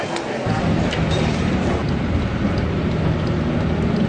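Steady low rumble of a moving car, heard from inside the cabin: road and engine noise that starts suddenly less than a second in.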